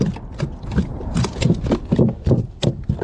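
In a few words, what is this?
kayak hull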